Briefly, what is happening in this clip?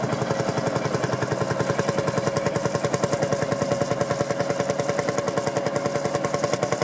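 Vintage tractor engines running under load while pulling ploughs, with a rapid, regular firing beat.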